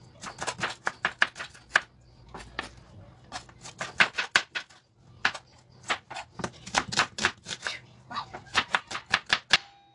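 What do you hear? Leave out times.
Chef's knife chopping a red onion on a plastic cutting board: quick runs of sharp knife strikes against the board, broken by short pauses.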